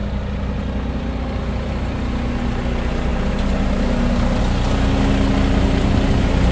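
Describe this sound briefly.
MAN TGX 26.640 tipper truck's 15.2-litre straight-six diesel running with its tipper body raised on the hydraulic cylinder.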